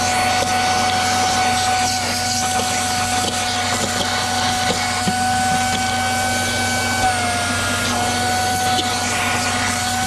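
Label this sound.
vacuum cleaner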